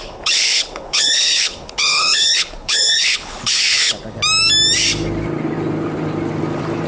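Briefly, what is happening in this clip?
European mink squealing and hissing in protest as it is handled.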